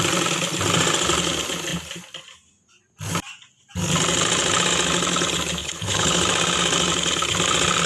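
Sewing machine running, the needle stitching rapidly through a folded edge of cotton petticoat cloth. It stops for about a second and a half a couple of seconds in, gives one short burst, then starts again and runs steadily, with a brief dip near the end.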